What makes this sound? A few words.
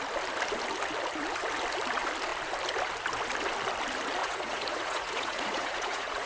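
stream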